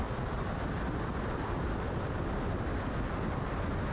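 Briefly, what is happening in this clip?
Steady wind noise over the microphone of a motorcycle cruising at highway speed, with the engine and tyres running underneath at an even pace.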